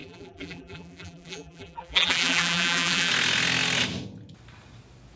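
DeWalt cordless impact wrench hammering for about two seconds, starting a little before halfway in, as it runs a nut down on the truck's rear wheel hub. Faint clicks of handling come before it.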